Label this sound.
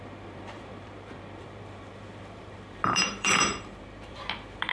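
hammer on anvil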